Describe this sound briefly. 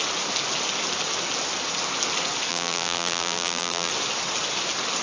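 Steady heavy rain.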